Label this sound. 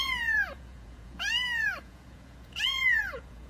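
cat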